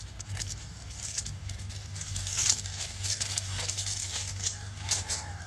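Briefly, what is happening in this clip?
Dry palm fronds crackling and rustling as a puppy shifts and chews on them, over a steady low hum.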